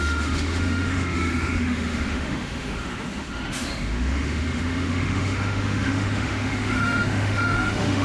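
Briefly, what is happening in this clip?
Diesel engine of heavy earthmoving equipment working under load, its revs rising and dropping back several times.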